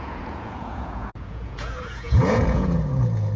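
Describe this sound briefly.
A car drives past.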